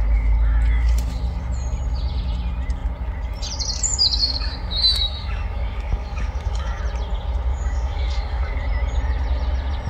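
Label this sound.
birds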